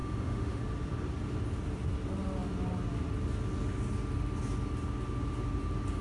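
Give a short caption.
Kawasaki & Nippon Sharyo C751B metro train heard from inside the car as it brakes into a station.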